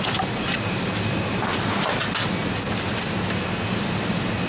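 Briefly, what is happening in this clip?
Irregular metal clinks and knocks from the parts of a South Bend lathe's horizontal drive assembly being handled and shifted on a workbench, over a steady low hum.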